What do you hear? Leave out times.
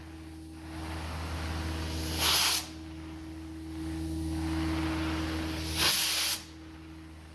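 Carpet extractor running steadily, a motor hum under a constant hiss of suction and spray, as the wand is worked across the carpet in strokes.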